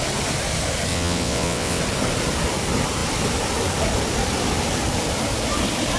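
Steady rush of water from a waterfall and the stream running over the rocks, its flow strong.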